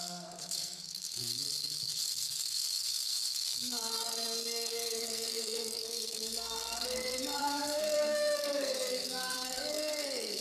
St Anna, Hamm, Germany - Analias prayer
Following the conference “Traditionally Sustainable” in Hofgeismar, a delegation of contributors from Brazil are guests of FUgE (Forum for Justice, Environment and Development) in Hamm. They meet with the “Heimatverein Heessen” for a conversation; and give a talk at FUgE Fairtrade Shop in the evening. With members of the “Heimatverein”, they visit the chapel of St. Anna. Analia A. da Silva from the Tuxa peoples performs a traditional prayer. Aderval Costa adds a prayer to Holy Mary in Latin. He writes: Anália Aparecida da Silva (Tuxá-Volk aus Pirapora am Fluss São Francisco) singt zu Beginn auf Truca und dann auf Portugiesische ein Gebet: Tupan, Gott der Indigenen, ist über all, der Hahn kündigt die Geburt des Retters für die Dorfbewohner, Kinder Jesus Christus. Anália sagt: Wir brauchen vor so vieler Ungerechtigkeit mehr Zusammenhalt. Der Rasseln, der Maracá, im Hintergrund soll dafür sorgen, dass nicht zuletzt unsere Ahnen uns hören.